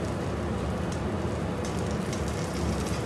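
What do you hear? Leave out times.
Egg omelette frying in a nonstick wok, a steady sizzle throughout.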